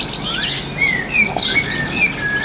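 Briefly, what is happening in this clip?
Small garden songbirds chirping and twittering.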